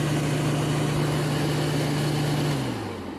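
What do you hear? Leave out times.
Hoover Caddy Vac U5117 900 vacuum cleaner with its 12-amp, 20-blade-fan motor on new bearings switched on, starting suddenly and running steadily at full power, drawing close to 12 amps.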